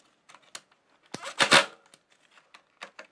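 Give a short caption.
Hand work on a motorcycle's rear chain guard and swingarm.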